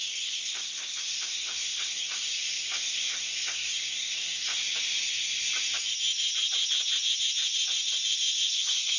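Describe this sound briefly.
Loud, unbroken chorus of cicadas: a dense, high, rapidly pulsing buzz that swells and eases slightly but never stops.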